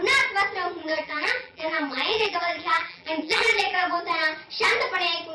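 Only speech: a young girl talking steadily.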